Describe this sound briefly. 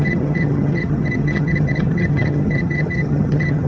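Steady low rumble of wind on the microphone and water around a fishing kayak.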